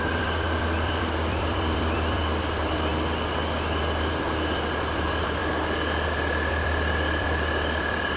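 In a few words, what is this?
frogs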